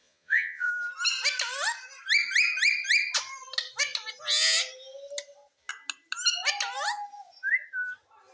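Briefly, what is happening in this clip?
Indian ringneck parakeet whistling and chattering in quick runs of rising whistled notes and chirps.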